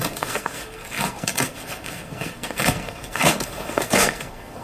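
Folding knife slitting packing tape and cardboard on a shipping box: a string of short, sharp cuts and scrapes at an uneven pace, the loudest two near the end.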